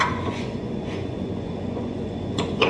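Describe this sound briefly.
About four light metal clicks and knocks as an 80 Series Land Cruiser's rear lower control arm is handled and lined up to its bracket by hand, over a steady background hum.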